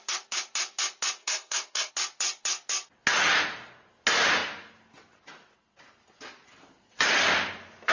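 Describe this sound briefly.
Hammer blows on steel MIG-welded T-joint test coupons, breaking the fillet welds in a destructive strength test. Four single sharp strikes come first.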